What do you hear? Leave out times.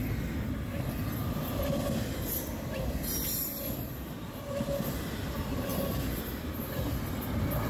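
Double-stack intermodal freight train rolling past close by: a steady rumble of wheels on rail, with wheels squealing at times.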